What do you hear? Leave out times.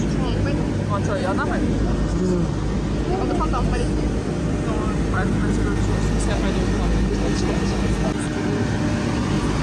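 Steady low mechanical hum of a running chairlift at its boarding station, with people talking faintly in the queue.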